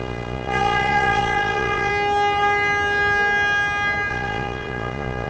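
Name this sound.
tone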